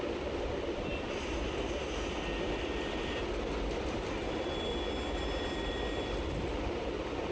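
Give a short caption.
A steady background noise, a hum with a low rumble beneath it, with no speech.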